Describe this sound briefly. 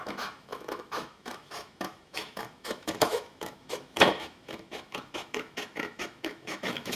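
A pair of scissors cutting through sketchbook paper, in runs of quick snips broken by short pauses.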